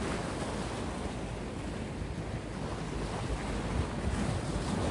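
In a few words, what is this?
waves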